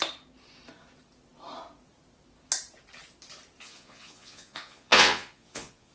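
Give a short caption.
A wooden spoon working mashed avocado in a stainless steel mixing bowl.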